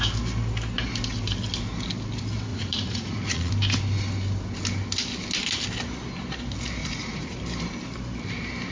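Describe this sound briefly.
Cooked crab leg being pulled apart by hand to get the meat out: scattered small clicks and cracks of shell, with soft squishes of meat.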